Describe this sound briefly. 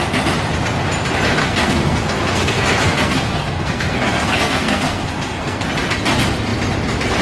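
CSX double-stack intermodal freight train passing.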